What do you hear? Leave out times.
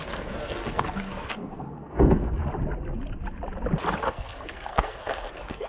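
Paddle strokes dipping and splashing in lake water beside an inflatable paddleboard, with wind on the microphone.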